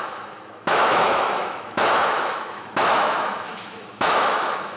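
Gunshots fired in an indoor range: five sharp, loud shots in a steady rhythm about a second apart, each followed by a long echoing decay.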